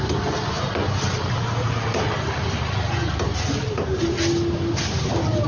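A cleaver chopping chicken on a wooden chopping block: several sharp, unevenly spaced chops. Plastic bags crinkle as chicken pieces are packed, over a steady low hum.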